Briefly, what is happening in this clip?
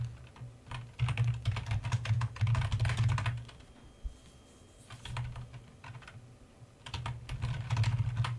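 Typing on a computer keyboard: quick runs of key clicks.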